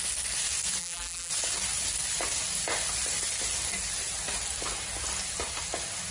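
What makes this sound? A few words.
stir-frying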